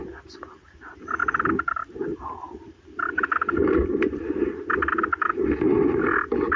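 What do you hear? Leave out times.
A turkey call worked by hand, giving repeated runs of raspy, turkey-like yelps.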